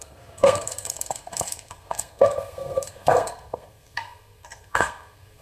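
Push-button lid of a plastic storage canister being opened, lifted off and set down on a wooden cutting board: four sharp plastic clicks and knocks spread over a few seconds, the loudest about half a second in.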